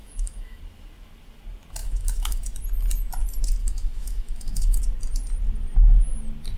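Typing on a computer keyboard: a quick run of keystrokes starting about one and a half seconds in, with a louder low thump about five and a half seconds in.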